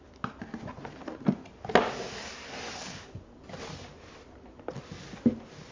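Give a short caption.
Cardboard shipping box opened by hand: packing tape ripped off, cardboard flaps and boxes scraping and knocking, and plastic packaging crinkling. There are many short knocks and several longer rips.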